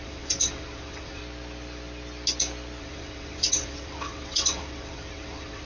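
Computer mouse clicked four times over a few seconds, each time a quick pair of sharp clicks, over a faint steady hum.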